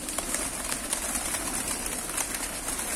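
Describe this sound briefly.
A flock of fighting pigeons cooing, with scattered light clicks.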